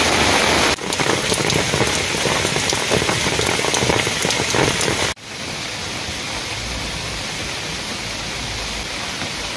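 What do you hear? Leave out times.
Steady rain falling on a lily pond and garden foliage, heard in several takes that cut abruptly from one to the next. One stretch has a low steady hum under the rain, and a later, louder stretch has close, distinct drips.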